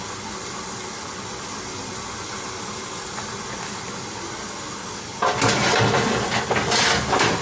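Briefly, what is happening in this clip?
Hoover Dynamic Next DXA 48W3 front-loading washing machine in its wash phase.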